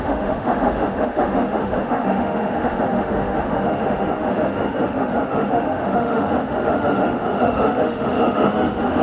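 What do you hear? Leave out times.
7mm-scale model goods train rolling past close by: a steady rattle of the wagons' wheels running over the track.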